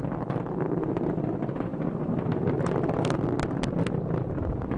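Steady, deep rumble of a Falcon 9 rocket's nine Merlin 1D first-stage engines climbing away shortly after liftoff, with sharp crackles scattered through it, thickest about three to four seconds in.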